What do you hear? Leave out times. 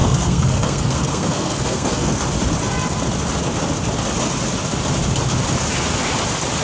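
Steady rain falling in a thunderstorm, with thunder rumbling low beneath it.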